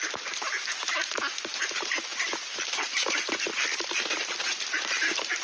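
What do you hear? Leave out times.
Mallard ducks feeding together: fast clicking and rattling of their bills dabbling in seed and a plastic tub of feed.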